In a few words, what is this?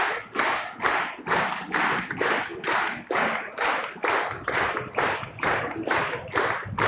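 audience clapping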